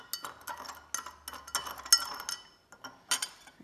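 Metal teaspoon stirring dirt into water in a drinking glass, clinking irregularly against the glass, which rings briefly after the strikes. The strikes pause for a moment before one last clink near the end.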